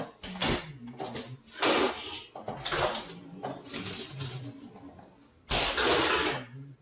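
Refrigerator door opened and shut, with knocks and rustling of packaging; the loudest knock comes about five and a half seconds in.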